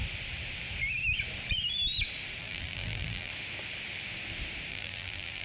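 Juvenile bald eagle giving two high, wavering, chittering calls in quick succession about half a second in, over a steady high hiss.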